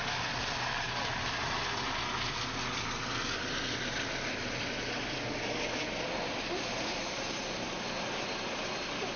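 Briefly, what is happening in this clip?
Eurocopter EC135 medical helicopter flying low overhead, its rotor and turbine noise loud and steady throughout.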